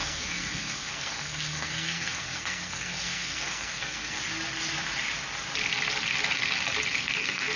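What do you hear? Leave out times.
Beef meatballs frying in foaming fat in a nonstick frying pan: a steady sizzle with fine crackle, with a few light taps of chopsticks turning them.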